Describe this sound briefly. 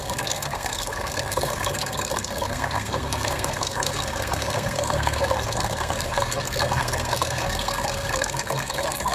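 Small tabletop waterfall fountain running: thin streams of water falling from clay pot to clay pot and into the basin, a steady trickle and splash.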